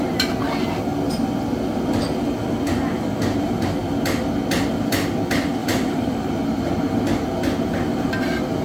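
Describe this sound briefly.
Irregular sharp knocks and clacks of utensils at work over a steady background din.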